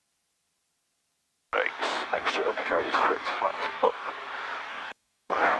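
Complete silence for about two seconds, then a person's voice talking over the headset audio, with a brief dead gap about four and a half seconds in before the voice resumes.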